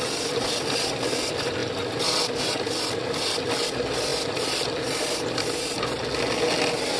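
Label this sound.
wire brush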